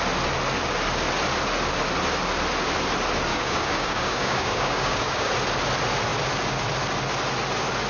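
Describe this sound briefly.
Ferry engine running steadily with the rush of churning propeller wash at the stern, a low hum under a constant wash of water noise.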